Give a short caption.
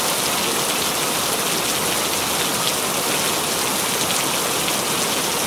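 Heavy rain falling steadily: an even hiss with scattered faint ticks of single drops.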